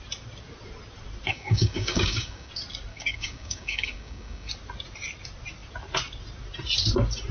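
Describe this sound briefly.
Irregular clicks, taps and light scrapes of small metal parts and hard plastic being handled as a mini chainsaw's sprocket-side housing is put back together: a spring, washer and bolt are fitted and a small screwdriver is worked. A few sharp clicks stand out.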